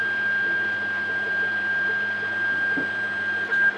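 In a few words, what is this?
3D printer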